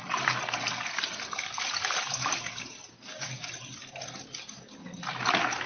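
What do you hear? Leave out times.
Hands washing instrument-cluster gauge parts in a bucket of soapy water, the water sloshing and splashing.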